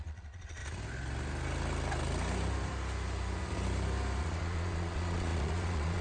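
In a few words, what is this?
sawmill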